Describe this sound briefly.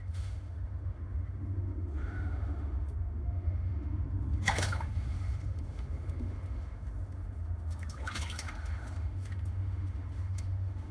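Water sloshing and splashing in a boat's live-well tank of fish, over a steady low hum, with a few sharp knocks.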